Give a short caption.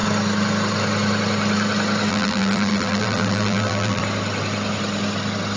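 Sherp ATV's Kubota four-cylinder diesel engine running steadily while the vehicle tows a tree trunk on a rope.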